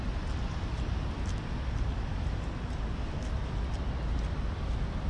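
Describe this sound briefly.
Steady city traffic noise from cars on a rain-wet road, an even wash of tyre and engine sound with a low rumble throughout.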